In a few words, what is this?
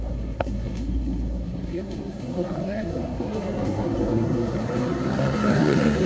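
vehicle engine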